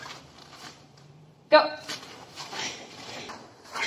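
A single short, loud shouted command, "go", a little under two seconds in, starting a karate kata; before it the room is quiet with a faint low hum.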